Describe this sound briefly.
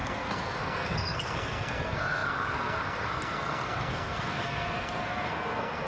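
Badminton play on a wooden indoor court: sharp racket strikes on the shuttlecock and short shoe squeaks on the floor, over the steady chatter of a crowded, echoing sports hall.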